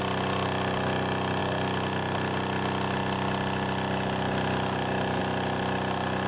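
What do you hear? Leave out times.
Mamod SP4 toy steam engine running steadily at speed, a continuous fast mechanical chuffing.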